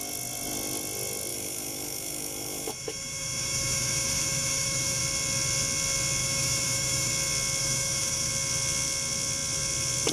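Ultrasonic cleaning bath running with an ultrasonic probe in a bottle of water: a steady high hiss and whine from cavitation in the water, with several steady tones. About two and a half seconds in, after a couple of clicks, it gets louder and holds steady.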